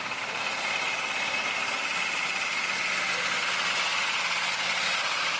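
Engine of a small vintage cab-over utility truck running as it drives slowly past. It grows louder, loudest about three and a half to four and a half seconds in as the truck comes alongside.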